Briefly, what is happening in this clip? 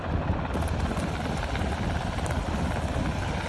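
Black Hawk helicopter flying low, its rotor and turbine engines running steadily with no break.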